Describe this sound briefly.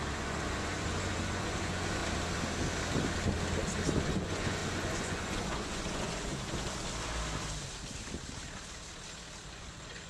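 Car engine running as the car drives slowly, its note rising and falling now and then, heard from inside the car.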